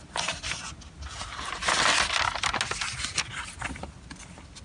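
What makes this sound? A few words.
paper pages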